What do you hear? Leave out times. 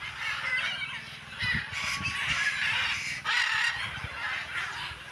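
Caged parrots and other aviary birds squawking.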